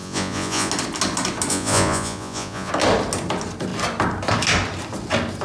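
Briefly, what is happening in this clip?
Screwdriver working the centre screw of an electric dryer's power-cord terminal block to fasten the neutral wire, with irregular small clicks, scrapes and rattles of metal and wire being handled.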